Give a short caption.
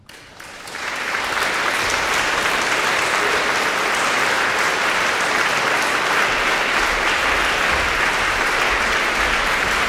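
Concert audience applauding.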